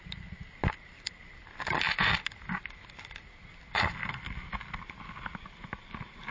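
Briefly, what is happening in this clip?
Hard knocks and clattering against creek-bed pebbles.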